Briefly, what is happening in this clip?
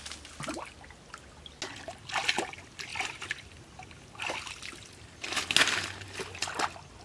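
Irregular splashes, sloshes and trickles of water as hands grope and scoop through a shallow muddy pool.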